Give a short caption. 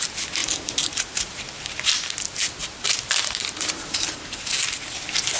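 Paper wrapping and tape being peeled and torn off plane irons, with crinkling of thin wrapping paper.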